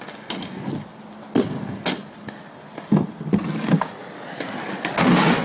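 Skateboard riding over ramps and flat ground: wheels rolling with several sharp clacks and knocks of the board, then a louder half-second rush of noise a little after four and a half seconds in.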